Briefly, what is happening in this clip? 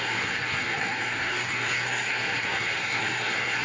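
Band sawmill running and sawing a trembesi (rain tree) beam, a steady loud mechanical whir over a constant low hum.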